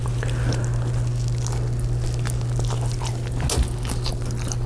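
Someone biting into a crispy-crusted chicken bake, a stuffed bread roll: soft handling rustles, then one sharp crunch of the crust about three and a half seconds in and a smaller one near the end, over a steady low hum.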